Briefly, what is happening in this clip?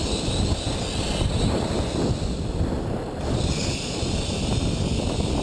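Loud, steady rumble of a running tram's vibration carried up the trolley pole into a pole-mounted camera, mixed with wind on the microphone.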